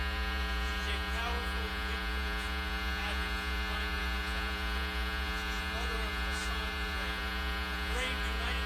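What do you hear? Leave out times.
Steady electrical mains hum with many overtones, filling the audio feed: a fault in the livestream's sound. A faint voice is just audible underneath it.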